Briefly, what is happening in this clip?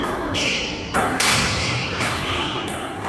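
Table tennis rally.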